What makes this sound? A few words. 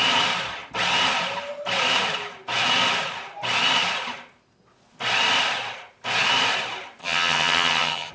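food processor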